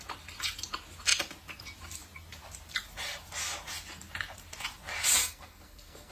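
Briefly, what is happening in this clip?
Close-miked eating of rice, greens and braised meat: chewing and wet mouth sounds, with chopsticks clicking against a ceramic bowl, and a couple of longer, louder stretches of eating noise.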